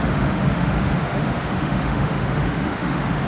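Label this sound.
vehicle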